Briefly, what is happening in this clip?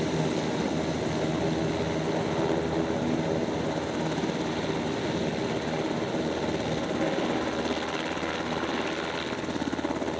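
UH-60M Black Hawk helicopters running: a steady din of turboshaft engine whine and main-rotor noise.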